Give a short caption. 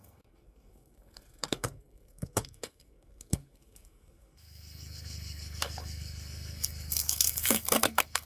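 Objects crushed under a slowly rolling car tyre on asphalt: scattered sharp cracks and crunches, with stretches of steady low noise between them.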